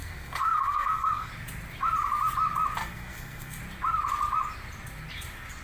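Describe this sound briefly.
Zebra dove (perkutut) cooing.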